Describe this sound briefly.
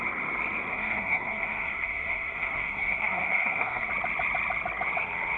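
A night-time frog chorus.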